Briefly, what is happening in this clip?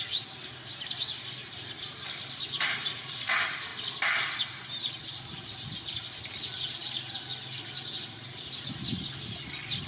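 Small birds chirping busily in the background, many short high chirps overlapping without a break.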